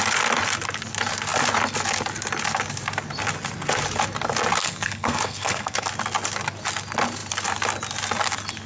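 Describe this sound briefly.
Dry red dirt bars crunching and crumbling in the hands, loose dirt pouring into a plastic tub.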